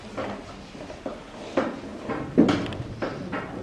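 A few short knocks and scrapes of small objects being handled on a table, the loudest about two and a half seconds in.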